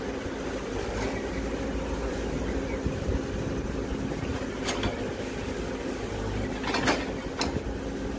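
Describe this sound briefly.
Caterpillar 426F backhoe loader's diesel engine running steadily under digging load.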